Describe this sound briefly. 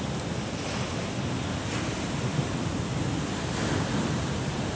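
Sea surf breaking against rocks: a steady rush of waves.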